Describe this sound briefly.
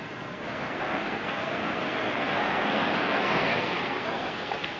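A vintage car driving up.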